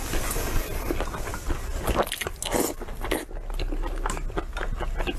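Close-miked eating: biting into and chewing corn on the cob, with irregular crunches and clicks.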